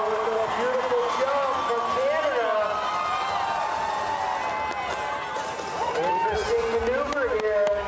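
Crowd of spectators cheering, with several voices shouting and whooping over one another.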